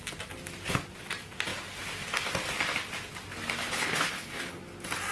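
Black plastic wrapping around a cardboard box being pulled off and crumpled: an irregular run of crackling and rustling, with a sharp snap about half a second in.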